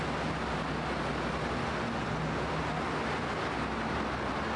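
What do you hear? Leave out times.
Steady vehicle or traffic noise.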